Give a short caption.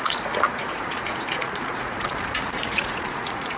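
Water fountain running: steady splashing water with many small, sharp drips and droplet splashes.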